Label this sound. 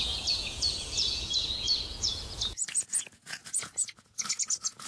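elephant, porcupine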